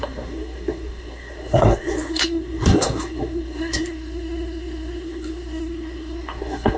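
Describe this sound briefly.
Cardboard boxes being handled: a few separate sharp knocks and taps.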